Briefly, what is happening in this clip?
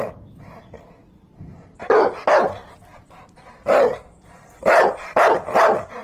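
Dogs barking: irregular barks, often two or three close together.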